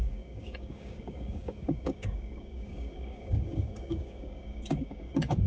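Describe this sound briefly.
Car cabin sounds: scattered light clicks and knocks as the gear lever is handled, over a faint low rumble.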